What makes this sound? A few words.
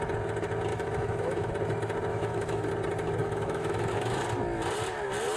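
snowmobile engine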